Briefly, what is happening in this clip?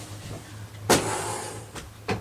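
Handling noises from boxes and packaging being moved about.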